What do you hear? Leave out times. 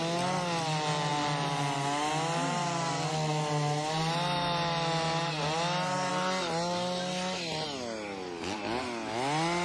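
Two-stroke chainsaw running at high revs, likely cutting wood.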